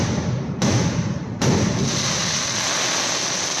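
A dense, continuous barrage of fireworks: a loud, unbroken rush of blasts and crackle that starts suddenly and holds steady, with brief dips just before one and two seconds in.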